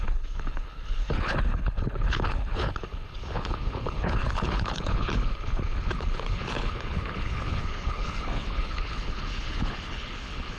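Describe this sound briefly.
Wind buffeting the microphone over water lapping at a stand-up paddleboard.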